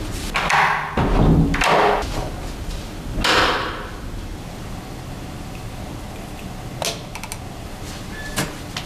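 An interior door being handled: several handle-and-latch clicks and knocks in the first few seconds, the loudest a door thud, then a single sharp click later on over quiet room tone.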